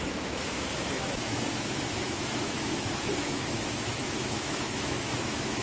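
Small mountain waterfall plunging into a rock pool: a loud, steady rush of falling water.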